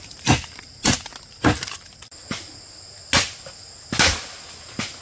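Repeated sharp blows of a hand tool striking wood, about ten strikes at an uneven pace of roughly one every half second to a second. A steady high insect chorus runs underneath.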